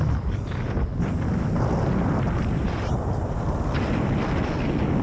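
Heavy wind buffeting a helmet-mounted microphone on a rider swinging on a rope beneath a UH-60 Black Hawk in flight, over a deep steady rumble from the helicopter. The wind rises and falls in gusts.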